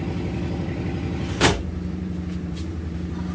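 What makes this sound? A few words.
motor hum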